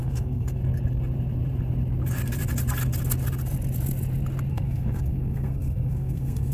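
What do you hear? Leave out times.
Toothbrush scrubbing a brass clock plate in soapy water: faint scratching over a steady low hum.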